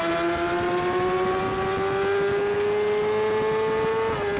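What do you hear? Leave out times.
A 1000 cc superbike engine running hard at race pace.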